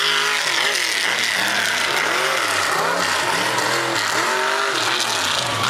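Mega mud truck engine held at high revs, then blipped up and down over and over, about once a second, its pitch rising and falling each time.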